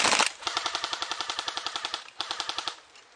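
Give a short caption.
Tokyo Marui AK74su airsoft electric gun firing full-auto bursts, a rapid even rattle of shots.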